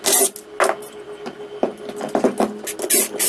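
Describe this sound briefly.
Small metal clinks, taps and scrapes as screws and tools are handled on the metal casing of a model jet turbine engine being taken apart.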